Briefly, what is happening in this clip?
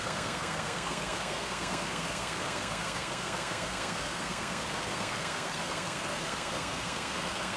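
Small garden cascade: water tumbling over a series of low rock ledges into a pool, making a steady, even splashing rush.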